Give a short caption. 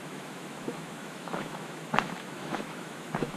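Footsteps on a dirt forest trail, heard from a forehead-mounted camera.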